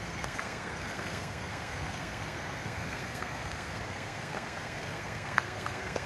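Steady rushing outdoor background noise, with scattered light clicks and ticks from hikers walking a rocky dirt forest trail, and one sharper click about five and a half seconds in.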